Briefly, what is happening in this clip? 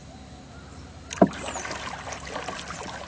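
Canoe paddle strokes in calm water: the blade dipping and pulling through with a swirling splash and drip, in several spells of strokes.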